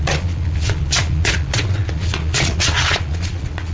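A deck of tarot cards shuffled by hand, the cards snapping and slapping together every few tenths of a second, the sharpest snap at the very start.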